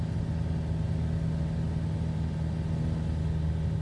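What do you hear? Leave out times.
Piston engine and propeller of a single-engine light aircraft running steadily in flight, heard from inside the cockpit: a loud, even drone with a strong low hum that holds its pitch throughout.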